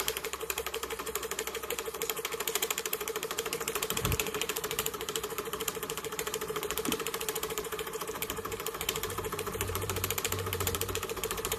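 Miniature horizontal steam mill engine running in reverse: a fast, even mechanical ticking from its moving parts, with a steady hum underneath.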